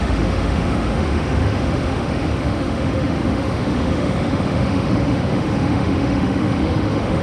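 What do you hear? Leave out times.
Steady rumble and hiss of jet airliners running on the apron.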